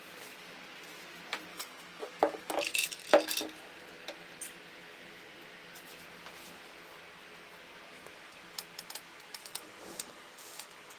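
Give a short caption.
Glass dish of ice cubes clinking and knocking as it is slid across a table and set down.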